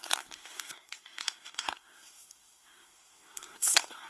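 Plastic treat pouch crinkling in the hands as it is turned over, in scattered sharp crackles with a quieter spell in the middle and a louder crinkle near the end.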